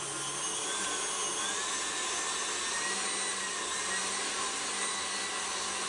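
KitchenAid Classic stand mixer running at speed, its wire whip beating thick buttercream in the steel bowl. The motor's whine climbs in pitch between about a half and one and a half seconds in as the speed is turned up, then holds steady.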